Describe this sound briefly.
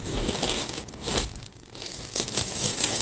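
Clear plastic bag crinkling and crackling as a brass hourglass is handled and pulled out of it, among rustling crumpled newspaper packing.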